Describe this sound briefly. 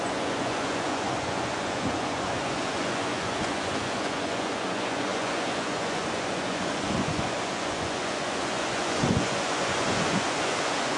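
Strong wind from an approaching derecho gust front rushing steadily through trees.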